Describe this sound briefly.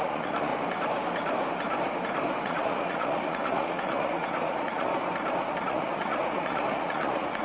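Old steam-era workshop machinery running, a loud and steady mechanical noise that hardly changes.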